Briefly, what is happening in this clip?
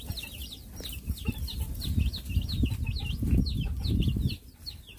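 Birds chirping.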